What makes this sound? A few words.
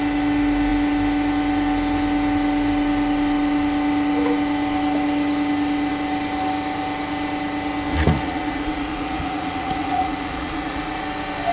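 hydraulic press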